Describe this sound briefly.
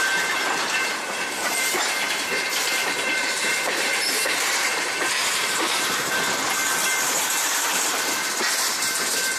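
Rail tank cars of a freight train rolling past, their steel wheels clattering and clicking over the rail joints, with a steady high-pitched ring over the clatter.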